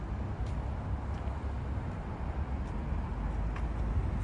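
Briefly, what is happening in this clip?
Steady city road traffic noise from cars on the street.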